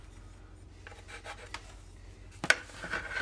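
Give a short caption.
Hand tools and materials being handled on a workbench: scattered sharp knocks and clicks as tools are set down and picked up, with intermittent scraping and rubbing against wood and leather.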